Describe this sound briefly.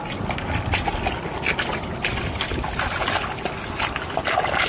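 Hands sloshing and splashing in a shallow muddy puddle.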